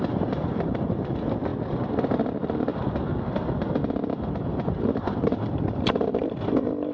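Enduro dirt bike engine running and revving up and down as the bike rides a rough, twisting dirt trail, with the rattle of the bike over the ground. One sharp knock comes about six seconds in.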